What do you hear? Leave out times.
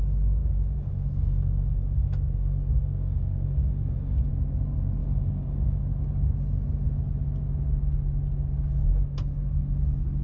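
Cab interior of a 2021 MAN TGX 18.470 truck on the move: its six-cylinder diesel runs with a steady low rumble under the road noise, with a few faint short clicks.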